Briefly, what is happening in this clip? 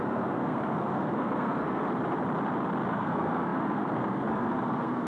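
Saturn V rocket lifting off, its five F-1 first-stage engines making a continuous rumbling roar of exhaust noise.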